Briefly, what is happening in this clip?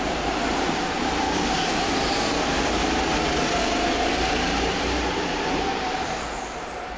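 Go-kart engines running on an indoor track.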